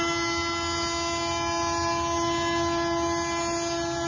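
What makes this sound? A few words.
train horn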